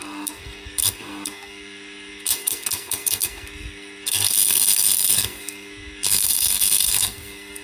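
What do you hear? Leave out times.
Stick-electrode arc welder: the electrode is scratched and tapped against rusty steel with sharp crackling clicks while the arc won't catch.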